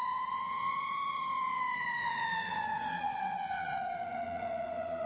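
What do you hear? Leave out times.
Fire engine siren wailing.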